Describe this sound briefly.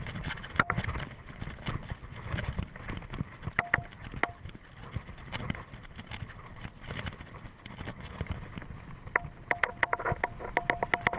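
Mountain bike riding down a dirt singletrack: tyres rolling on the trail with frequent sharp rattles and knocks from the bike over bumps.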